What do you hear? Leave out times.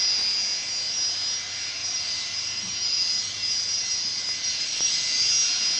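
The CFM56 turbofan engines of an Airbus A318-111 run with a steady high whine over a rushing noise.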